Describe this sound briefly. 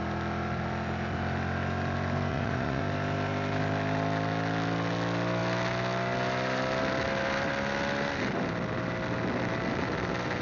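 Motorcycle engine heard from onboard on a circuit lap. Its pitch climbs and falls again and again as the bike accelerates, changes gear and slows for corners, with steady wind rush on the microphone.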